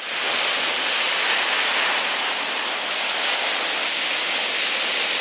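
Small sea waves breaking and washing onto a shingle beach, heard as a steady hiss of surf.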